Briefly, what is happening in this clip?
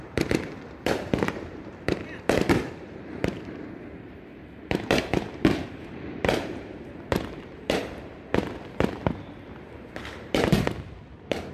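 Fireworks exploding all around.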